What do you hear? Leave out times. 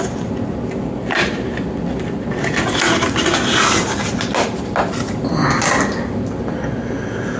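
Gloved hands handling a small plastic bag and a hot pepper: scattered light clicks and crinkles.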